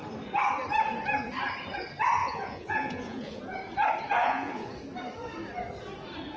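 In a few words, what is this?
dog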